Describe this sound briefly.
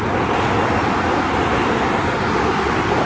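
Waterfall: water rushing and falling with a steady, even noise that does not change.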